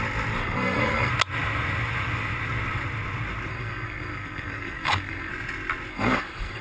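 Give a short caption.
Dirt bike engine running on a wooded trail ride.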